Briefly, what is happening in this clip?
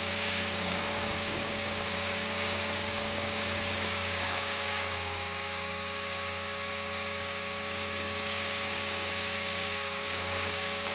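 Align T-REX 500 electric RC helicopter in flight, heard from a camera mounted on its nose: the brushless motor, gears and rotor make a steady high whine over lower humming tones. The pitch shifts slightly a few times as the helicopter manoeuvres.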